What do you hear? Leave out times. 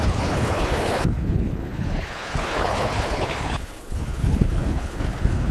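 Wind buffeting the microphone in gusts, with the wash of small surf breaking on the beach underneath.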